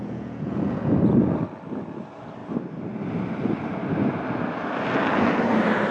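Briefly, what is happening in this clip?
Wind buffeting the microphone in gusts, over the distant working of a steam locomotive, Arcade & Attica No. 18, a 2-8-0, unseen behind the trees.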